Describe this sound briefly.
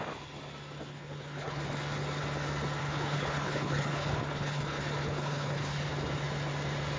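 Freshly tuned-up 1959 Evinrude Fastwin 18 hp two-cylinder two-stroke outboard running the boat at speed.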